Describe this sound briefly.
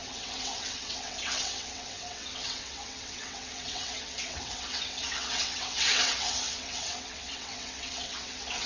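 Hot oil sizzling around glutinous-rice doughnut rings deep-frying in a wok, a steady hiss that swells into louder spattering several times.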